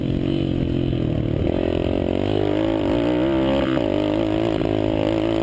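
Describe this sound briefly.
Mini motocross bike's engine heard on board while riding a dirt track.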